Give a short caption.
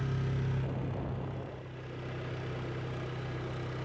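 Polaris ATV engine running under throttle while riding.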